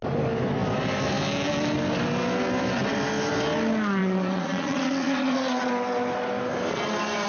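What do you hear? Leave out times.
Time-attack race car engines running hard on a circuit. The pitch climbs as they rev up through each gear and drops sharply at every shift or lift, and several engines overlap at times.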